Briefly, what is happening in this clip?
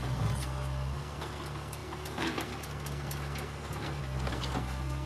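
Kobelco SK03 mini excavator's diesel engine running under load.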